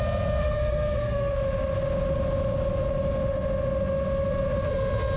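FPV quadcopter's motors and propellers whining in flight at a near-steady pitch that sags slightly midway and climbs again near the end, over rumbling wind noise.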